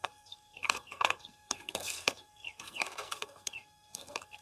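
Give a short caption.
Domestic chickens clucking now and then.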